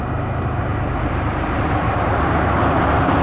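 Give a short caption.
Approaching diesel freight locomotive sounding its air horn in the long, long, short, long grade-crossing pattern, over a low engine rumble that grows louder as it nears.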